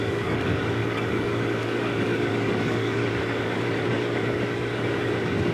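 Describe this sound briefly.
Benelli TRK 502X's parallel-twin engine running steadily at a low, even speed, with no revving.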